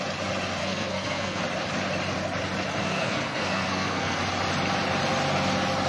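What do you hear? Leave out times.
Sonalika RX 90 4x4 tractor working under load, driving a tractor-mounted Landforce mulcher that shreds straw stubble: a steady engine drone under the dense rushing hiss of the chopping rotor.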